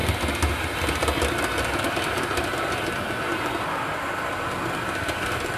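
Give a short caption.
Model diesel locomotive running with its wagons, the motor whirring steadily and the wheels clicking over the points and double slip, the hum swelling now and then.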